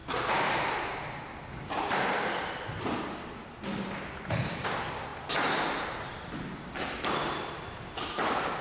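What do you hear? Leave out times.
Squash ball being struck by rackets and hitting the court walls in a continuing rally.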